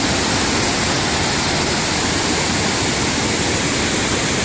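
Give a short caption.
Steady rush of falling and flowing water from a waterfall and the rocky mountain stream below it.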